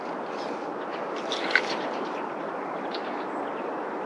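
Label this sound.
dog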